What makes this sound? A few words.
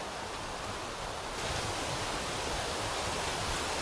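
rushing noise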